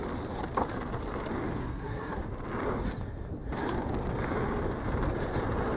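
Downhill mountain bike rolling fast down a dirt trail: a steady rush of knobby tyres on dirt and wind on the microphone, with a sharp clack about half a second in.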